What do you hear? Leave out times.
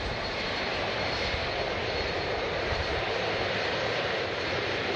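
Passenger airliner's engines running with a loud, steady roar.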